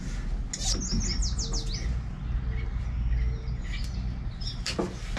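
A songbird singing a quick run of high, descending chirps over a steady low outdoor rumble, with a few sharp clicks from the wire and tools being handled.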